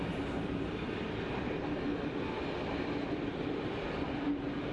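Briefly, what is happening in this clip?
Two steam locomotives hauling a passenger train approach with a building rumble.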